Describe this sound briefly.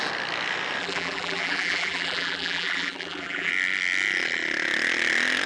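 Motocross bike engine revving hard and easing off as the rider throttles along a dirt track, heard from the rider's helmet. It swells loud in several long spells and drops back between them.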